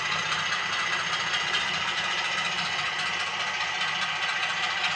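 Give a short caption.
A DCC sound-fitted 00 gauge model diesel locomotive, its sound chip playing a steady diesel engine note through the model's small speaker, with the wheels of the loco and its coaches rattling along the track. The sound eases slightly as the train moves away.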